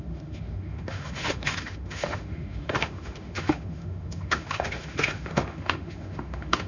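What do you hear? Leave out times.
Hands handling products in a cardboard box lined with tissue paper.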